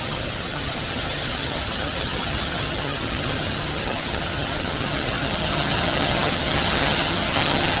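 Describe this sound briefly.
Sea waves washing, with wind rumbling on the microphone.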